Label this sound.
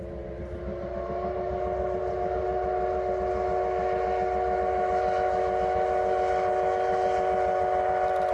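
steam whistle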